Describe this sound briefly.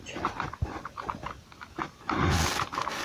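Close handling noise.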